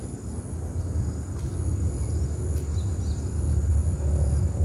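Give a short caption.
Outdoor ambience: a steady low rumble, a thin high insect whine with a pulsing trill above it, and a few faint bird chirps.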